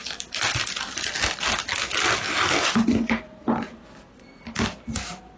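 Clear plastic zip-lock bag crinkling as it is opened and a cork oil sump gasket is pulled out of it. It ends with a few short soft knocks as the gasket is laid flat on a cutting mat.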